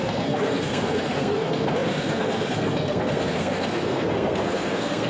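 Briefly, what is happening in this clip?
Freight cars of a long mixed freight train rolling past close by: a loud, steady rumble of steel wheels on rail.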